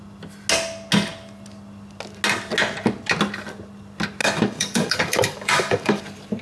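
Hand tools working a bolt on a lawn mower engine: sharp metal clicks and clinks from a ratchet wrench, irregular at first and coming faster from about halfway through.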